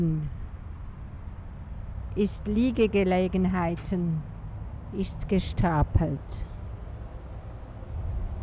gesehen ist gesehen im faulerbad
ist gesehen ist spaziert ist verlassen ist oder doch nicht im Faulerbad oder Kunst auf der Liegewiese